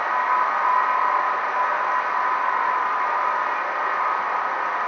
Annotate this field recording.
a metal grid within a concrete gate divides one section of the parking lot from the other. it vibrates with the wind and captures surrounding sounds. recorded with contact microphones. all recordings on this spot were made within a few square meters' radius.